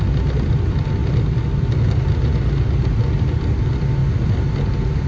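Steady low rumble inside the cabin of a Boeing 757-200 rolling along the ground after landing, engine and airframe noise with a faint steady whine.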